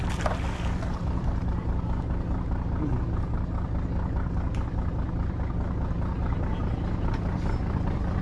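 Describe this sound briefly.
A motor boat's engine running steadily.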